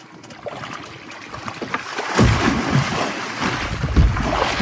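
A hooked bull shark thrashing at the surface beside the boat: quiet at first, then from about halfway through water splashing and churning, with several heavy slaps.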